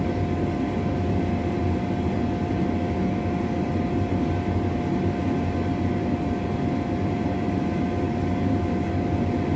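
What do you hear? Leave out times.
Propane gas forge running with a steady rushing noise while a steel blade heats inside.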